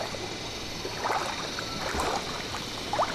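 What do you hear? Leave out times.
Water sloshing and splashing as people move through a creek, with a steady background hiss and scattered faint short calls.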